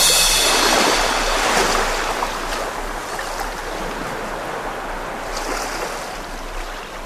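Sea waves rushing and washing, slowly fading out.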